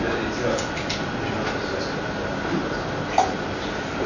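A few light clinks and clicks of metal bar tools, jigger against shaker tin, as a shot of cream is measured into a cocktail shaker. The sharpest clink comes about three and a half seconds in.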